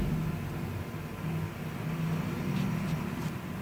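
Steady low mechanical hum of indoor background machinery, with a few faint ticks about three seconds in.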